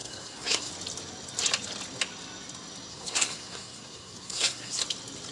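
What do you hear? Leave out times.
A cloth being rinsed and wrung out in a stainless-steel sink under a running tap.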